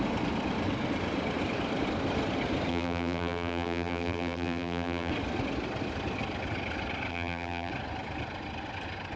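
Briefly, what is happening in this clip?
A diesel locomotive hauling a passenger train approaches and passes close by.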